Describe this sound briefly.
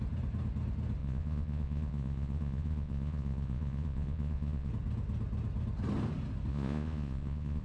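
1998 Harley-Davidson Dyna's Evolution Big Twin, an air-cooled 45° V-twin, fires right up on the starter and settles into a steady idle.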